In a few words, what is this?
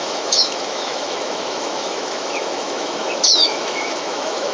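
songbird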